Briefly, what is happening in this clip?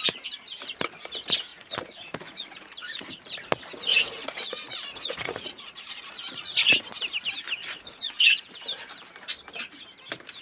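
A brood of Pekin bantam chicks peeping continuously, many short falling cheeps overlapping, with sharp clicks and rustles from their feet and beaks scratching and pecking at chick crumb in a feed tray.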